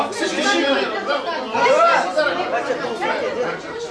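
Several people talking over one another: the steady chatter of a group at a table.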